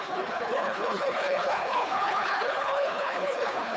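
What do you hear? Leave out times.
Many overlapping voices in a large, echoing sports hall, a crowd chattering with no single speaker standing out, and a few short sharp knocks scattered through it.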